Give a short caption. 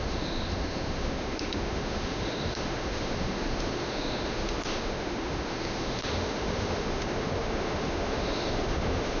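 Wood fire crackling, with a dozen or so sharp pops scattered through, over a steady rushing hiss of wind.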